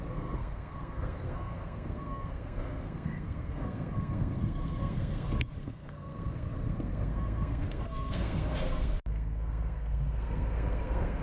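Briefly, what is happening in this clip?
Farm tractors and a telehandler running at a silage clamp.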